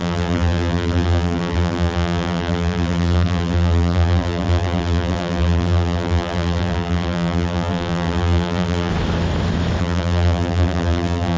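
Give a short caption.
Piper Tri-Pacer light aircraft's engine and propeller running steadily in flight: a loud, constant low hum with a rush of air noise over it.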